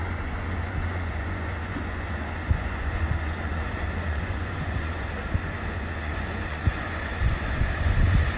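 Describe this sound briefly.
Wind rumbling on a phone microphone over a steady outdoor hiss, with two brief soft knocks.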